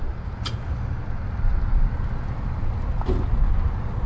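Wind buffeting the microphone outdoors: a loud, uneven low rumble, with two light clicks about a second in and again near the end.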